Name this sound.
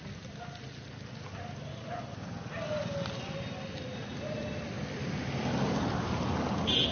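insects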